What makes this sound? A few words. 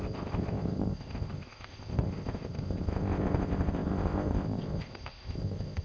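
wind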